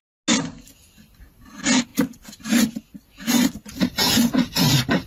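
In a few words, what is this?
wood carving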